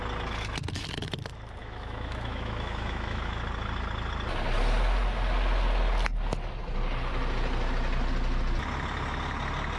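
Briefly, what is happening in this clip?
A string of short clips of a vehicle's engine running as its tyre rolls over and crushes objects, among them a plastic toy car and food packages.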